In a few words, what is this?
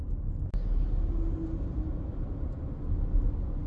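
car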